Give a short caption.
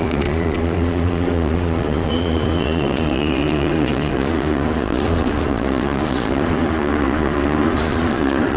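Montreal Metro AZUR rubber-tyred train running: a steady low rumble that grows a little louder.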